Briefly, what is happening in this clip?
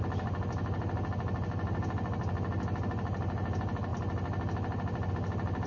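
Electrolux LTC15 top-load washing machine in its spin cycle, the motor turning the basket with a steady hum that holds one pitch throughout.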